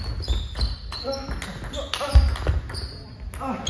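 Table tennis rally: the ball clicking off the bats and the table in quick succession, with a couple of heavy thumps from the players' footwork, one about two seconds in.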